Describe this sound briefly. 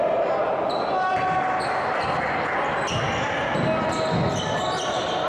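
Basketball game in a gymnasium: a basketball bouncing on the hardwood floor with scattered sharp knocks, under voices of players and spectators calling out throughout, echoing in the large hall.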